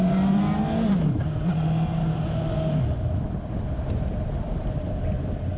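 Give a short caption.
Suzuki GSR600's inline-four engine running as the motorcycle rides off at low speed.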